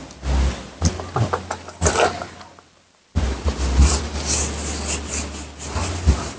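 Scratchy rustling and rubbing as a cloth and tissue wipe a newborn monkey's damp fur, with small clicks of handling and a low hum at the start. The sound drops out briefly near the middle.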